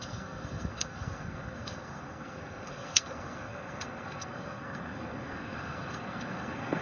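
ACA P-50 rotating siren at the very tail of its wind-down, the rotor coasting to a stop with a low, steady rumble. A single sharp click comes a little past halfway.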